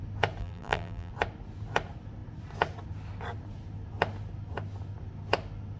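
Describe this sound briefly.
Knife chopping shallots and garlic on a plastic cutting board.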